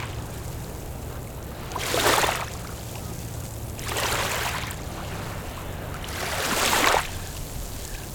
Soundscapes > Nature
Soft Waves On A Sand Beach Slowly Getting Stronger
Recorded with Zoom H6 XY-Microphone. Location: Aegina / Greece; placed on the beach near the waves
field-recording, beach, water, waves, nature, sea, ocean, sand